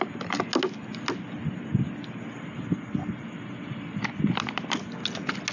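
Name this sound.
clicks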